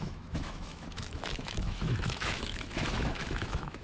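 Hand truck loaded with a large cardboard box being wheeled over grass and pavement: an irregular, continuous clatter of wheels, metal frame and cardboard knocking and scraping.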